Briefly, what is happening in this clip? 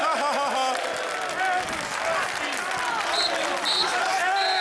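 Football crowd on the stadium terraces: many voices calling and shouting over one another, with no single voice standing out.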